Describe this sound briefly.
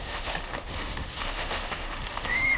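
Downhill mountain bike ridden fast over a dirt race track, heard from a camera on the bike: a continuous rush of wind and tyre noise with frequent knocks and rattles from the bike over bumps and roots. A few brief high squeaks stand out now and then.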